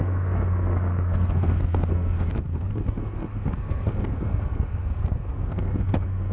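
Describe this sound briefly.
VW Golf 7 GTI Clubsport's turbocharged 2.0-litre four-cylinder heard at the tailpipe through a Friedrich Motorsport 76 mm cat-back exhaust with front silencer: a steady low drone over road and wind noise.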